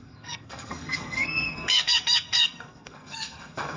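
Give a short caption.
Red-breasted parakeet calling.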